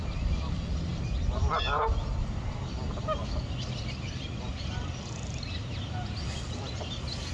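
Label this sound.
goose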